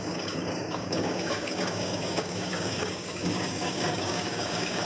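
Water spraying from a hand-held shower sprayer onto a dog's wet coat and splashing into a stainless steel tub: a steady rushing hiss that grows a little louder about a second in.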